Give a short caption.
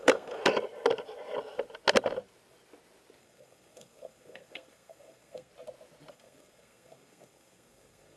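Clicking and rattling of hands fitting a rubber coolant hose and spring clamp onto a small pipe in a car's engine bay.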